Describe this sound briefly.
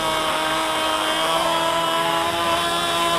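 Electric motor and propeller of a C1 Chaser 1200 mm flying wing, heard from its onboard camera in cruise: a steady pitched whine whose pitch wanders slightly.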